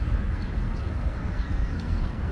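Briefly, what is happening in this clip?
Outdoor riverside ambience while walking: a steady low rumble with faint short bird chirps scattered throughout.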